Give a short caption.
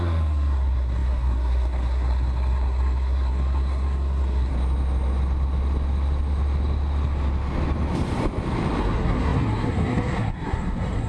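Automated side-loader garbage truck's engine running, its pitch stepping up and down several times, with a faint high whine gliding over it.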